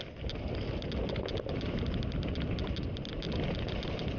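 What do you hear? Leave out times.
Mountain bike rolling downhill over a rocky dirt trail: a continuous rumble of tyres on stones and gravel, with the bike rattling and knocking over the bumps throughout.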